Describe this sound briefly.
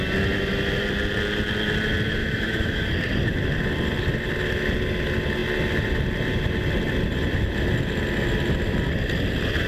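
Small two-stroke moped engine heard from on board while riding.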